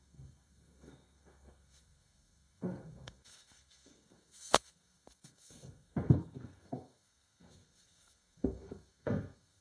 Recorded during inhouse construction work with H2N, no editing.